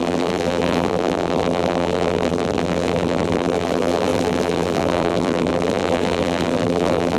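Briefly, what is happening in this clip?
KTM 620 LC4 single-cylinder four-stroke engine running hard at speed, under a dense rush of wind noise.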